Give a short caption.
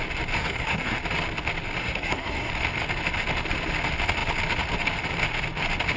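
Honda Gold Wing motorcycle pulling a trailer away from a stop and accelerating.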